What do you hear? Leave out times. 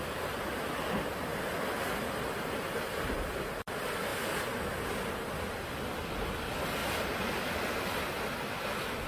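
Sea waves surging and churning through a narrow rock gully by a sea cave: a steady rushing wash of surf, with wind buffeting the microphone now and then.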